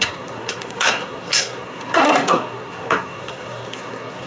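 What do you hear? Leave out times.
Scattered clicks, knocks and rattles of hand tools and the serpentine belt being worked off the engine's pulleys after the belt tensioner is released, over a steady low hum.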